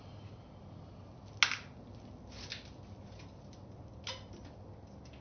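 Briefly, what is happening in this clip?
Metal clicks and clinks of a valve spring compressor at work on a cast-iron Ford GT40 cylinder head as it is taken apart.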